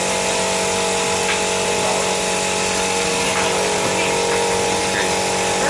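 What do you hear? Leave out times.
Steady whir of a small electric motor running without change, with a few faint clicks.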